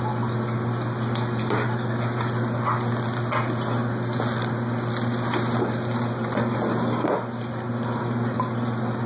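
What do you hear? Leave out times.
Plastic play-food pieces clicking and tapping against each other and a tabletop: scattered light clicks at irregular times with one sharper knock late on, over a steady low hum.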